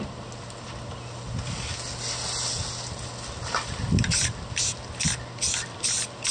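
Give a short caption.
Aerosol spray paint cans (Rust-Oleum American Accents) hissing in many short sprays mixed with sharp clicks.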